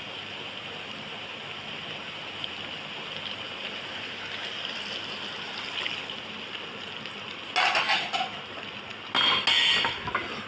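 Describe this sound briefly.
Spaghetti and minced meat sizzling steadily in a stainless steel pan.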